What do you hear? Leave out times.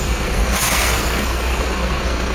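A heavy diesel emergency vehicle's engine running steadily at idle.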